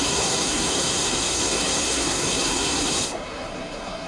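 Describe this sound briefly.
Loud, steady hiss of pressurised gas escaping from an overturned tanker truck, its vented gas forming a white cloud.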